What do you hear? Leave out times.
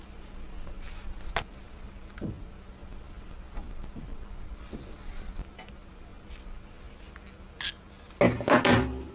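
Hands handling a leather strap with a brass buckle and a small brass post and cap: soft rubbing and light clicks.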